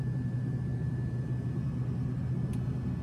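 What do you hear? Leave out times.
Cabin noise inside an Embraer ERJ-145LR regional jet climbing after takeoff: the steady, loud drone of its rear-mounted Rolls-Royce AE 3007 turbofans mixed with the rush of airflow, with faint steady whining tones above.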